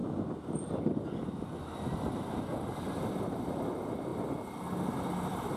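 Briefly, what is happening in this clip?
Diesel multiple-unit trains running through the station.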